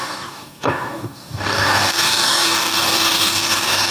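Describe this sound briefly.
Electric mitre saw spinning down after a cut.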